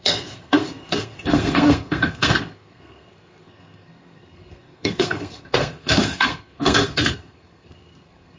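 A spatula scraping and knocking against a wok as fried tofu is scooped out and served. It comes in two bursts of several quick clattering strokes: one starting about half a second in, and another around five and a half seconds in.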